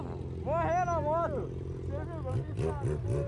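Motorcycle engine idling steadily, with loud high-pitched voices over it. About two and a half seconds in, the steady idle gives way to an uneven, wavering engine note.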